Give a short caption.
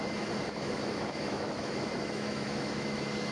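B-1B Lancer's jet engines running at ground idle.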